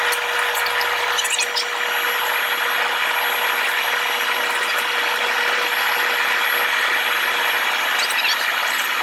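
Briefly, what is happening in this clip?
Steady cabin noise of a jet airliner in its climb after takeoff: an even rush of engine and airflow noise with a steady droning tone underneath.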